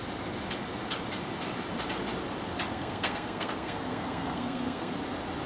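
Steady outdoor background rumble, with a quick, irregular run of about a dozen sharp clicks from about one to four seconds in.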